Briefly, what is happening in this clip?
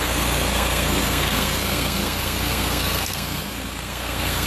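Snowblower's small gasoline engine running steadily under load as it clears snow.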